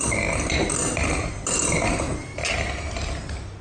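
Kitchen clatter of metal utensils and a mixing bowl clinking and knocking irregularly, with a couple of sharper knocks midway, as shredded chicken is worked in the bowl.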